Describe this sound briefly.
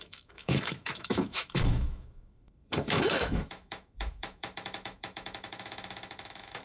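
Knocking and a rattle at the door under the stairs as it swings open.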